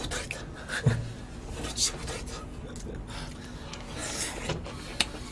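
Eating at a table: metal chopsticks clicking on bowls and plates, with short bouts of chewing and slurping.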